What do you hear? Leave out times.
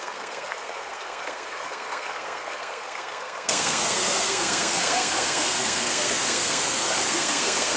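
Falling water of a 25 m mountain waterfall rushing steadily.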